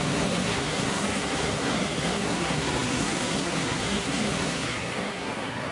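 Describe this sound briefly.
N700S Shinkansen train passing through a station at speed, a loud steady rush of wheel and air noise.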